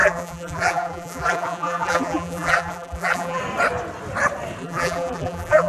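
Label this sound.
dog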